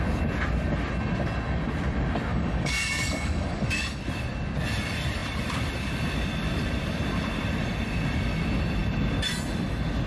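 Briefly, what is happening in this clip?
Freight train cars rolling past steadily.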